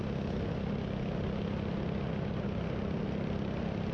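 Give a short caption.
Small single-cylinder four-stroke dirt-bike engine running at a steady, high speed while riding, with wind rushing over the microphone.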